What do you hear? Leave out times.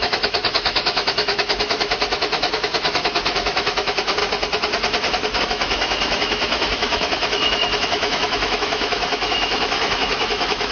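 Train running at speed on the track: a loud, steady, fast clatter of rapid knocks with a faint hum underneath.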